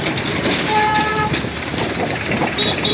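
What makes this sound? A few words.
police siren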